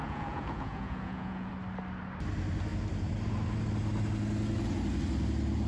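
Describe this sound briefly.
Engines and exhausts of classic cars driving past and pulling away, in several short clips cut together.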